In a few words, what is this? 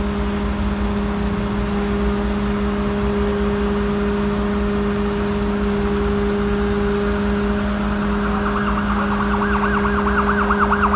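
fire truck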